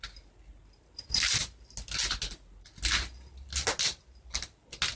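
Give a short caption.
A small metal bell jingling in a dozen or so short, irregular bursts as a cat bats and pounces on its toy mouse.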